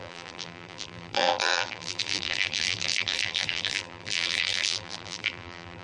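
A metal spoon clattering against a ceramic bowl about a second in, followed by a run of light clicks and taps for a few seconds as gloved hands handle chocolate cookie dough and powdered sugar.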